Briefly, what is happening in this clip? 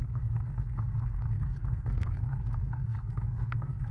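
Wind and road noise on a camera moving at riding speed: a steady, loud low rumble that never lets up.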